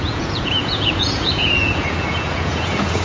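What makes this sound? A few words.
bird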